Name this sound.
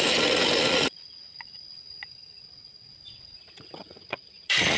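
power tools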